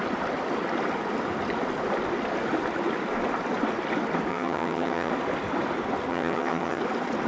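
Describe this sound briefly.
Shallow mountain stream running over rocks and gravel close to the microphone: a steady, even rush of water.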